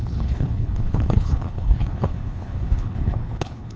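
A shaken aluminium soda can being handled and thrown onto asphalt, giving scattered knocks and clatters with a sharp click near the end, over a steady low rumble.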